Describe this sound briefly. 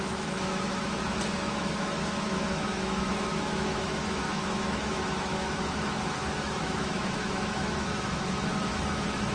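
Steady hum of bakery machinery, with several steady tones running under it and no breaks.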